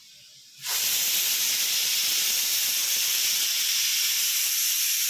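Aluminium stovetop pressure cooker venting steam: a loud, steady hiss that starts suddenly about a second in, after a single short click.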